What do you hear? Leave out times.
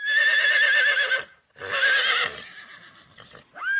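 Horse whinnying: three loud whinnies with a quavering, wavering pitch in quick succession.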